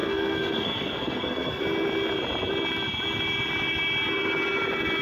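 Many motorcycle engines running in a moving pack, with a two-note tone that sounds on and off several times.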